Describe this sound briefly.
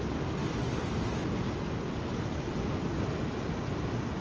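White water churning and rushing out below a dam's sluice gates: a steady, even noise with no breaks.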